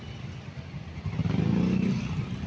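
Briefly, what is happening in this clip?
Heavy street traffic: scooter, motorcycle and car engines running close by.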